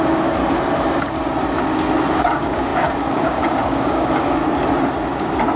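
Toy remote-control bulldozer running: a steady mechanical whir with small scattered clicks as its tracks and blade push through soil.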